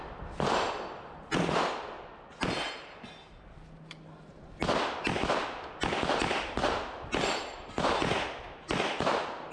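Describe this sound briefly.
Strings of rapid pistol shots fired during a USPSA Carry Optics stage, many in quick pairs, each ringing out with an echoing tail.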